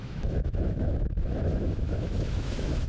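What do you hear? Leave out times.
Ocean waves crashing against a rock riprap wall and spilling over it, under heavy wind rumble on the microphone.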